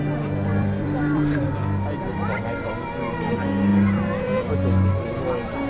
世界貿易中心展覽大樓(世貿一館), Taipei city - In Art Fair